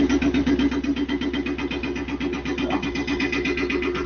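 Steady machine noise, pulsing rapidly over a low hum, that sounds like some kind of drill, though its exact source is unknown.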